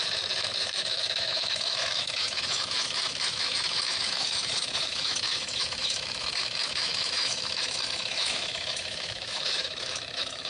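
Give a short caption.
Wilesco toy steam tractor running under steam: a rapid, even chuffing clatter from its small engine and gearing over a steady hiss.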